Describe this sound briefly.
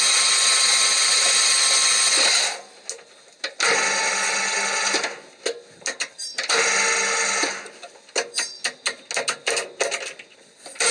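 Cyrrtec Profiturn 2865GC metal lathe running with its geared headstock and gearboxes filled with diesel as a flush: a steady machine whine that is switched off and on again several times.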